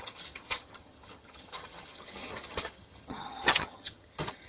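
Sticker sheets and paper being handled: soft rustling with several sharp clicks and taps.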